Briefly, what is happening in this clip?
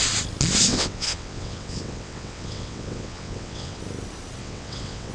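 Domestic cat purring steadily in a low rumble.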